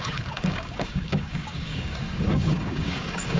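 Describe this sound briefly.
Twigs and branches rustling, scraping and snapping as a canoe is forced through overhanging brush, with sharp cracks and knocks scattered irregularly throughout.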